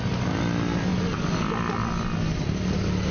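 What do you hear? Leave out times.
Small children's dirt bike engines running, their pitch rising and falling as the riders work the throttle.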